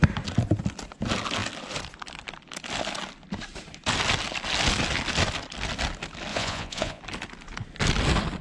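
Clear plastic wrapping crinkling and rustling as a new brake caliper is lifted out of its cardboard box and unwrapped, in irregular handling noise that is loudest about halfway through.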